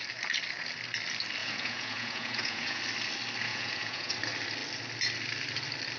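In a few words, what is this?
frying eggs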